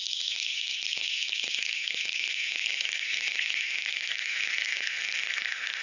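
A steady high hiss full of sharp, irregular crackling clicks, several a second, like static.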